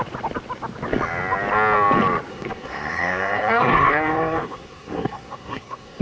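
A young cow sick with rabies mooing twice: two long, slightly falling calls, the second louder and longer.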